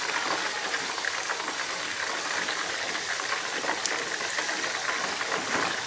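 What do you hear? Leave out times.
Chicken drumsticks frying in hot cooking oil in a frying pan: a steady sizzle and bubbling of the oil.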